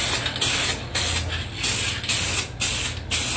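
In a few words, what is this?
spray can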